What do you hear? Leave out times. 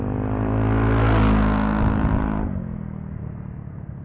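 Motor scooter riding up to and past a low roadside microphone.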